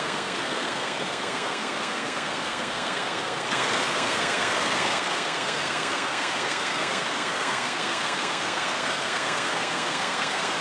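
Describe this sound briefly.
Small river rushing and cascading over rock ledges: a loud, steady rush of water.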